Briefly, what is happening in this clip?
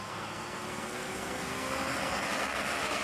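Engines of a pack of racing motorcycles at race speed through a corner.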